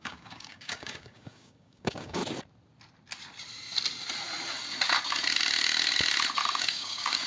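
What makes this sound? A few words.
toy train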